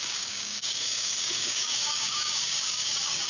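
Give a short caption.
Shredded cabbage, onion, bell pepper and carrot sizzling in hot oil in a nonstick wok as a spatula stirs them.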